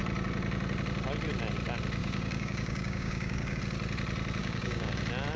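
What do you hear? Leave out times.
Sport motorcycle engines running at idle, a steady low drone throughout.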